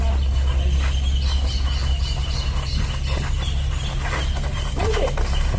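Outdoor ambience of a football kickabout on a dirt pitch: a steady low hum under faint distant calls and a thin high bird chirp, with one sharp knock near the end as the ball is kicked.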